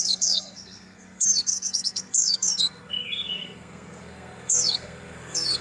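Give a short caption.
Caged white-eye (pleci) singing in several quick bursts of high, falling chirps, with pauses between the phrases.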